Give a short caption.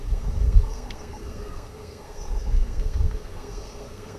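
Outdoor ambience of insects chirring in fast, evenly repeated high pulses over a steady low hum. A few low rumbles.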